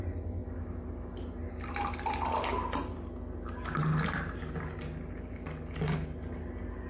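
Milky drink poured from a steel tumbler into a drinking glass, splashing and trickling into the glass in a few spells.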